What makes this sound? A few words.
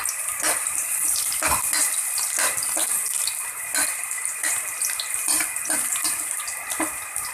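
frying food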